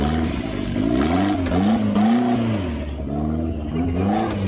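An off-road 4x4's engine revving up and down in quick repeated surges, about two a second, over a steady low rumble, as the throttle is worked over an obstacle.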